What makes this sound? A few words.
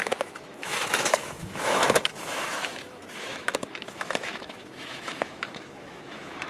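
skis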